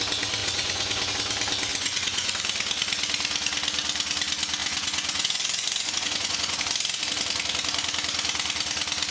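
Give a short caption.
Whizzer motorbike's single-cylinder four-stroke engine.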